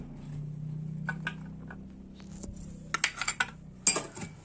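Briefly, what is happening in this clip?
Scattered clinks and knocks of a spoon and food pieces against a glass bowl as chopped coconut and garlic cloves are tipped in, with a steady low hum underneath.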